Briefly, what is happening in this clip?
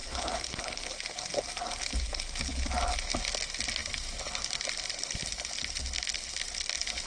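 Underwater sound through a camera's waterproof housing.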